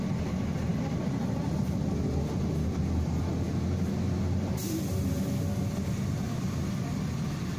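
Cabin noise of a moving trolleybus: a steady low rumble, with a brief hiss about four and a half seconds in.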